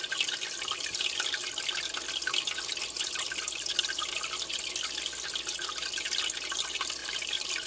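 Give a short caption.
Steady trickling and splashing of aquarium water, a dense fizzy hiss with many tiny drips and ticks and no change over time.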